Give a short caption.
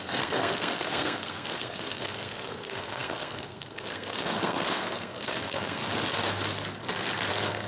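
Thin plastic courier mailer bag crinkling and rustling as it is handled and pulled open by hand, with a few louder sharp crackles spread through it.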